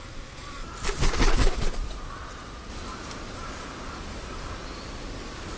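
A crow's faint short caw, then a burst of loud, rapid wing flaps lasting about a second.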